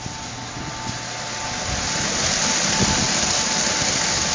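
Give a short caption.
Automatic rollover car wash at work.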